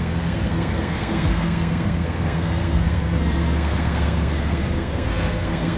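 Steady rush of wind and water as the boat moves across open sea, over the low, even hum of its twin Mercury outboard engines.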